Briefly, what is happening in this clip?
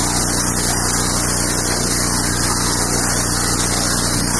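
Steady low electrical hum with a hiss of background noise: room tone, with no distinct handling sounds standing out.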